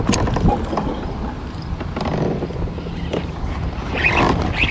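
Wind buffeting the microphone, with knocks and rustling as the angler handles his rod and gear in a kayak and his sleeve brushes the camera. A quick flurry of high clicking sounds comes about four seconds in.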